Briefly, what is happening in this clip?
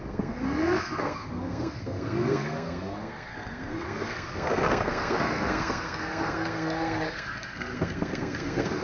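Rally cars accelerating hard away one after another, engines revving up and dropping through gear changes.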